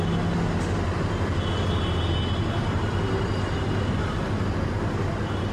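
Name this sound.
vehicle horn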